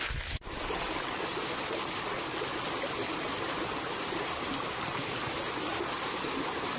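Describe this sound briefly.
A shallow, rocky forest stream, its water running steadily over stones.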